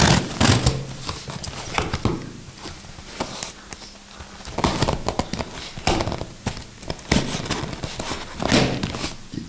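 Cardboard box being opened with a knife: scratchy cutting and scraping through the packing tape, rustling cardboard, and several sharp knocks, the loudest near the end.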